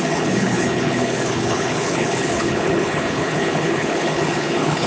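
Steady hum and hiss of running workshop machinery, at an even level throughout, with a single faint metallic tick a little past halfway.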